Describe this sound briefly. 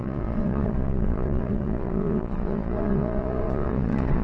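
Audi R8's 5.2-litre V10 heard from inside the cabin under track driving.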